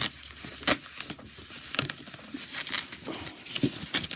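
Plastic bubble wrap crinkling and rustling as it is pulled off and unwrapped by hand, with irregular sharp crackles, the loudest about a second in and again near the end.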